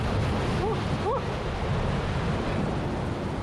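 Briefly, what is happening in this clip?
Surf breaking and washing over a rocky shore: a steady, dense rush of seawater, with wind buffeting the microphone.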